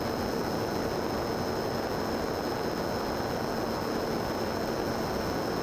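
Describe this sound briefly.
Motor and propeller of a radio-controlled FPV model aircraft running at a steady cruise, picked up by the onboard camera, with wind rushing over the microphone. A constant high whine sits over the steady rushing noise, with no change in pitch.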